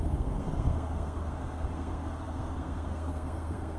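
Motorcycle cruising at highway speed: a steady drone of engine and road noise mixed with wind rushing over the microphone.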